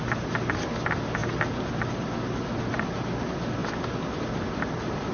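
Pencil-top eraser rubbing on paper to erase thin pencil construction lines: faint, irregular scratchy strokes and small ticks.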